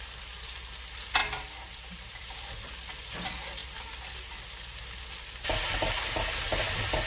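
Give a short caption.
Cubes of tofu sizzling in hot oil in a nonstick wok, stirred and turned with a wooden spatula.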